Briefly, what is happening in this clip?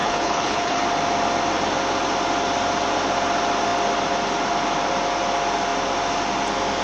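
Train standing at a station platform with its engine and onboard equipment running: a steady drone with a constant whine.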